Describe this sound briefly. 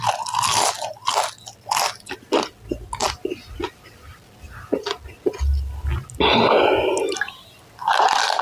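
Close-miked crunching and chewing of panipuri, crisp fried puri shells filled with spicy water.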